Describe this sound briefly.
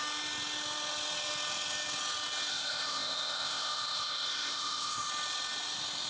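CNC router spindle running steadily as its cutter carves a wooden door panel, a machine whine made of several steady tones over a haze of cutting noise.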